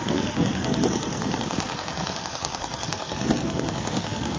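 Engine of a radio-controlled Piper J-3 Cub scale model plane idling on the ground, a steady, rapid, even beat.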